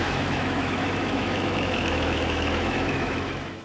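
Large truck's engine idling, a steady low note, fading away near the end.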